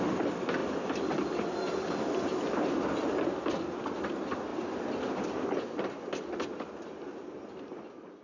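Narrow-gauge steam train pulling away, its coaches rolling past with wheels clicking over the rail joints. The sound fades gradually and then cuts off abruptly near the end.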